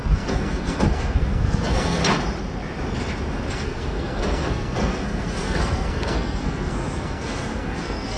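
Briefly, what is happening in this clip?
A container freight train's wagons rolling past over a steel girder railway bridge: a steady rumble and rattle of wheels on the rails, with a sharp clank now and then.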